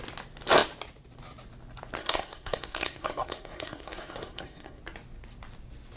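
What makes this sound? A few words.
plastic wrapper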